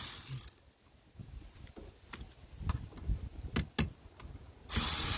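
Hand ratchet wrench clicking rapidly as it turns a 10 mm nut. Two bursts of ratcheting: one that stops about half a second in and another that starts about four and a half seconds in, with a few light metal clinks between them.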